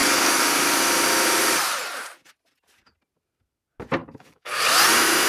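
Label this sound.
belt sander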